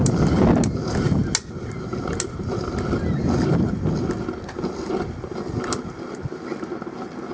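Drip coffee maker wired to 480 V with its thermal overloads bypassed, sputtering and crackling as its overpowered heating element works on the water. The loud noise drops off abruptly about one and a half seconds in, leaving scattered crackles and pops.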